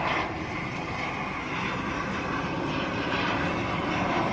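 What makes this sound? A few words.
aircraft engine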